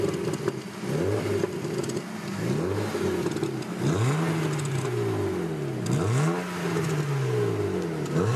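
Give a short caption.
A 1999 BMW 323is's 2.5-litre straight-six, heard from behind at the exhaust, revved in repeated quick blips, each rising and falling in pitch.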